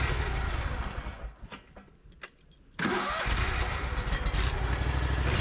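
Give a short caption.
Briggs & Stratton Vanguard 27 V-twin engine on a high-pressure drain jetter being started with the key.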